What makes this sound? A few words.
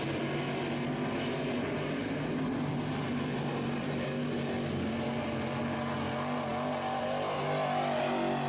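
race car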